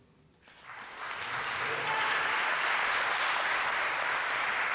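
Audience applauding, starting just under a second in and building quickly to steady, dense clapping.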